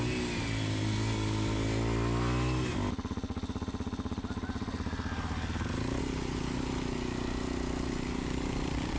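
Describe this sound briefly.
Kawasaki KLX230SM's single-cylinder engine running under way through a Delta Barrel 4-S exhaust, its pitch dropping and rising with throttle and gear changes, over steady wind rush on the camera's microphone.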